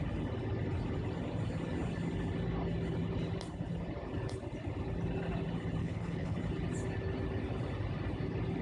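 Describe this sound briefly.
Avro RJ100's Honeywell LF507 turbofans at taxi power, heard inside the cabin as steady engine noise.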